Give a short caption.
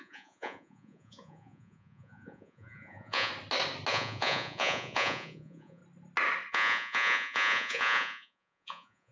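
Metal tools clinking and tapping against an aluminium automatic-transmission case as it is knocked and pried apart, in quick runs of sharp strikes.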